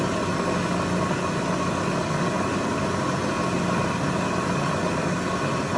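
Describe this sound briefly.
DCM PDG 5-3AF rotary punch and die grinder running under power: a steady electric motor hum and whine with a hiss.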